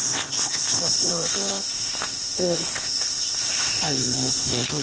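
A chorus of insects calling in one steady, high-pitched drone without a break. Faint low voices murmur under it, and there is a single sharp click about half a second in.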